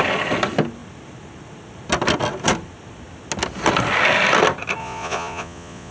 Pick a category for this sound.
Sound effects > Objects / House appliances